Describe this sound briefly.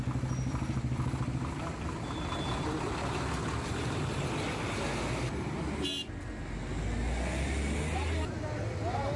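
Busy road traffic.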